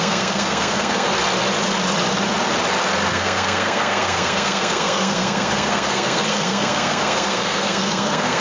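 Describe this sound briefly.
1966 Triumph Spitfire's 1147cc four-cylinder engine running steadily, heard up close at the distributor, its note wavering slightly. It runs smoothly now, despite earlier rough running and a distributor advance that the owner suspects is sticking.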